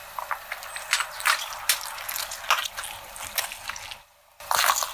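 A car tyre crushing liquid-filled plastic gloves: a dense run of crackling, popping and sharp cracks with wet splatter for about four seconds. After a brief gap, another burst of crackling and cracks comes near the end.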